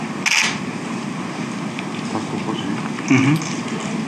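A quick burst of camera shutter clicks about half a second in, over quiet room tone, with a fainter short sound a little after three seconds.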